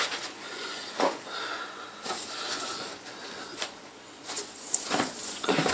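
White foam packing blocks rustling and scraping against a cardboard box as they are pulled out from around an aluminium case, with a few light taps; the rubbing comes back louder near the end.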